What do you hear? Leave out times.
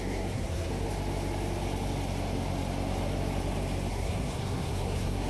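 Sonalika 50 RX tractor's diesel engine running steadily while driving a grain thresher through its PTO shaft, a constant mechanical drone.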